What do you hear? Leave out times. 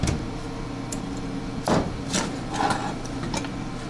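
Metal clicks and clanks of a welder's spring ground clamp and a steel yoke being handled on a metal workbench.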